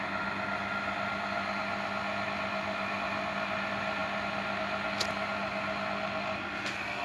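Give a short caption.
Steady mechanical hum of a running electric machine, holding several tones.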